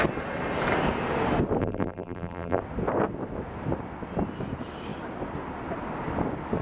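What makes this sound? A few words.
street ambience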